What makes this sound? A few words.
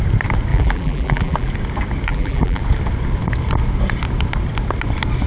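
boat ambience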